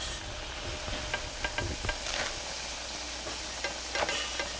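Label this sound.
wok frying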